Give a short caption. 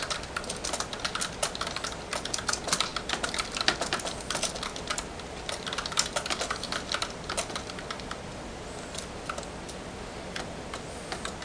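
Typing on a computer keyboard.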